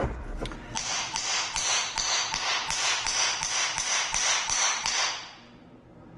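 Hammer blows on a cast-aluminum pump motor housing, trying to knock the stuck motor windings out. There is a single knock first, then about a dozen evenly spaced ringing blows, nearly three a second, which stop near the end.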